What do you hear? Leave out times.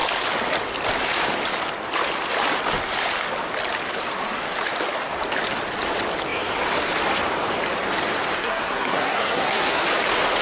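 Breaking surf and water splashing around a fishing kayak as it is paddled out through the waves, with scattered splashes from paddle strokes and waves hitting the hull.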